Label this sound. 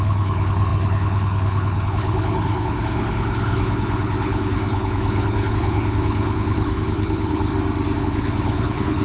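car engine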